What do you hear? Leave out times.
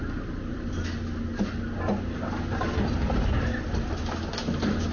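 Diesel engine of a Hyundai crawler excavator running steadily.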